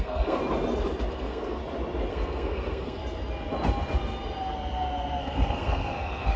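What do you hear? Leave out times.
JR West 223 series 5500 subseries electric train pulling in and slowing: a low rumble with a few sharp wheel clicks.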